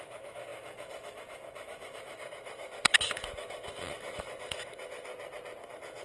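Spirit box sweeping through radio stations: steady static with a quick, even flutter, broken by a sharp crack about three seconds in and a smaller click a little later.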